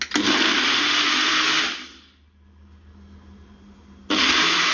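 Personal bullet-style blender motor running in two pulses, blending fruit with coconut milk into a purée. A click, then a run of about a second and a half that winds down, and a second run starting sharply about four seconds in.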